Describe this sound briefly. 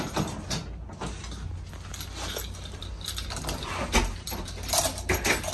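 Scattered light clicks, knocks and rustles of bags and belongings being handled and carried.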